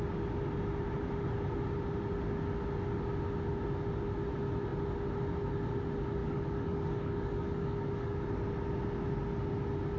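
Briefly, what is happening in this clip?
Airliner cabin noise in cruise, heard from a window seat beside the wing engine: a steady jet engine drone and airflow rush, with a steady mid-pitched hum running through it.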